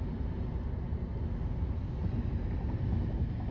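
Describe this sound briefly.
Road noise inside a car's cabin at freeway speed: a steady low rumble.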